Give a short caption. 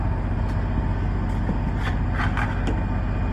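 Shovel scraping through soil and knocking against the metal hatch of a soil-vacuum collection tank, over a steady machine hum.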